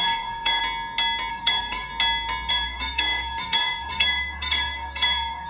Stallarna, Gällivare, Suède - Ambiance ville Laponie suédoise Nord GALLIVÄRE
P@ysage Sonore NORD SWEDEN, LAPLAND. Meute de chiens puis passage a niveau tinte se baisse et passage train de marchandise!